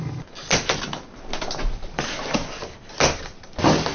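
Wood fire crackling in a newly lit Charmwood Aire 3 log burner: irregular sharp cracks and pops at uneven intervals.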